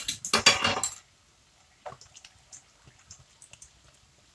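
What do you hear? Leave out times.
Ale pouring from a glass bottle into a pan of chopped vegetables and butter beans.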